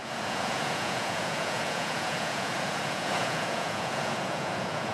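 Heavy rain falling and a flooded river's muddy water rushing past: a steady, dense noise of water that cuts in suddenly.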